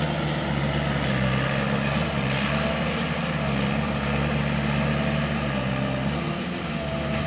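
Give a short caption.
Gehl SL 5640 skid steer loader on its VTS tracks, its engine running steadily under load as it works across a dirt pile, with a few short knocks.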